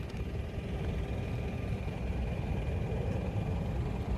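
Steady low rumble of road traffic, with no distinct events and a faint, thin steady high tone above it.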